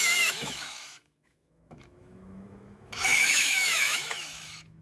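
DeWalt DCS571 cordless 4-1/2-inch circular saw cutting pressure-treated deck boards, two cuts. The first cut finishes under half a second in and the blade winds down; after a short gap the saw spins up again, makes a second loud cut about three seconds in, and winds down toward the end.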